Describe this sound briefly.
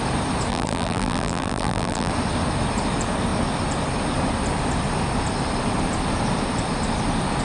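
Steady rushing background noise outdoors, with faint, quick, high ticks scattered through it.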